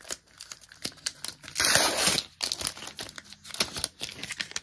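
Trading card pack wrapper crinkling as it is handled, torn open with one louder rip about one and a half seconds in, then more crinkling and small clicks.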